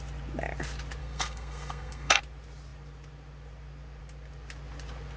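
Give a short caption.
Handling noise from clear plastic-gloved hands working a small eye hook into a soft resin casting: rustling and crinkling of the gloves and the sheet beneath.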